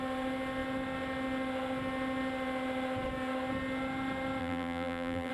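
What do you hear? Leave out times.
RC plane's motor and propeller running at a steady cruise throttle, a constant hum that holds one pitch throughout. Wind buffets the onboard microphone in irregular gusts.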